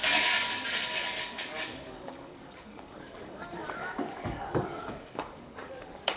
Jōnai, Kokurakita Ward, Kitakyushu, Fukuoka, Japan - New Year's Day Prayers Before Yasaka Shrine
New Year's Day Prayers Before Yasaka Shrine
福岡県, 日本, 1 January